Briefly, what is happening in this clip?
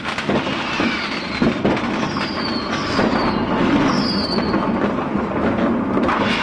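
Fireworks going off all around: a dense, continuous crackle of firecrackers and bangs with no pause.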